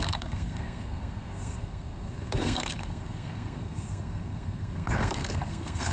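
An axe head striking down on a cell phone lying on a stone slab: three sharp blows about two and a half seconds apart, each with a short clatter of breaking pieces.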